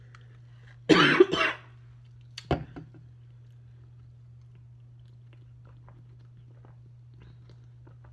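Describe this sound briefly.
A 12 oz aluminium soda can being cracked open and drunk from.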